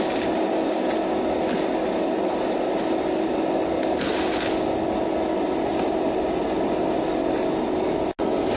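Induction cooktop running: a steady fan hum with a low held tone. A few soft rustles of wet glutinous rice sliding from a plastic basin into the wok come about four seconds in and again near the end.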